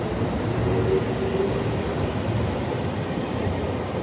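Electric multiple unit (JR Central 313 series 8000 coupled to a 211 series) pulling out of the station: wheels running on the rails with a steady motor hum, the sound easing off near the end as the last car moves away.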